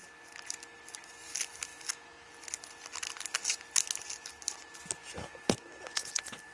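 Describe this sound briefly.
Plastic Snickers candy-bar wrapper crinkling and tearing as it is worked open.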